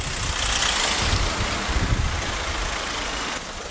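Street traffic: a steady low rumble of road vehicles, with one going by and loudest about one to two seconds in.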